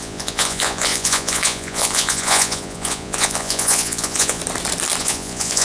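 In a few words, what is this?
foil wrapper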